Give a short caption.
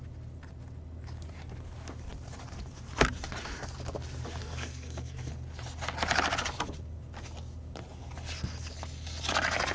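Paper pages of a disc-bound planner handled and pulled off its plastic discs.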